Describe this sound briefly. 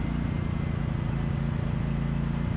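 Gas pressure washer engine running under the hiss of the high-pressure water jet.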